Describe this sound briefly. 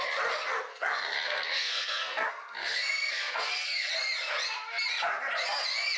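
Hog dogs barking at a bayed hog while the hog squeals and grunts.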